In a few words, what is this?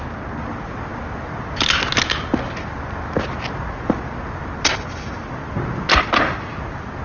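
rifle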